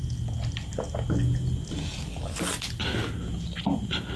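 A person drinking from a cup: quiet gulps and swallows with a few small mouth clicks, one sharper click near the end.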